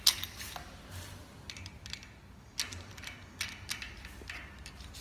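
Scattered small clicks and metal taps as a clamp bracket and a steel rod are worked onto a shopping cart's chrome wire frame. The sharpest click comes just after the start, with a few more around three to four seconds in.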